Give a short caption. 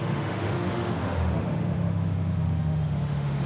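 Several supercar engines running at low revs in slow-moving traffic.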